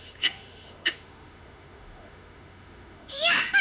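A man laughing: two short breathy bursts in the first second, then a quieter stretch, then a louder burst of laughter about three and a half seconds in.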